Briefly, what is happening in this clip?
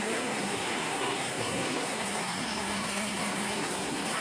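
Steady road noise of buses driving at speed: a dense rushing hiss of tyres and air with a low engine hum underneath.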